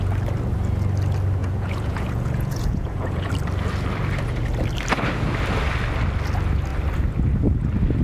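Open-water ambience: a steady low rumble with water sounds, and a rush of splashing about four and a half seconds in as an e-foil rider falls off his board into the water.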